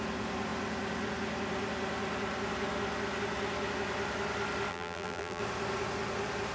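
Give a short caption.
Ford F-350 Super Duty dually's engine idling steadily.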